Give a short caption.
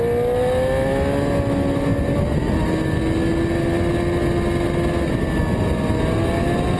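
Racing motorcycle engine at speed on track, its pitch climbing as the bike accelerates and falling away as it slows for corners, several times over, with a constant rush of wind noise on the camera.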